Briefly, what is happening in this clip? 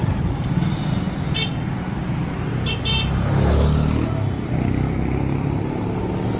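Road traffic heard while riding along a street: a steady engine and road rumble.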